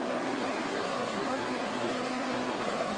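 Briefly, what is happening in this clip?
A 24-inch Americraft tube axial fan with a non-sparking aluminum airfoil propeller running at full speed, a loud steady rush of air.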